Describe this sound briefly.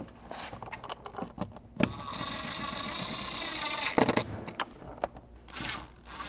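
Cordless driver with a 7mm socket running small screws into a plastic door panel, in short trigger bursts.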